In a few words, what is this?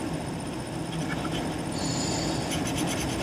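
pencil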